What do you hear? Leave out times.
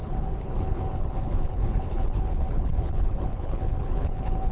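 Semi-truck cab interior at highway speed: steady diesel engine drone and road rumble, with a steady whine above it.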